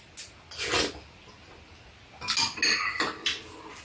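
Metal spoons and chopsticks clinking and scraping against ceramic bowls while eating. There are a few scattered clinks, then a busier cluster of clinks about two and a half to three and a half seconds in.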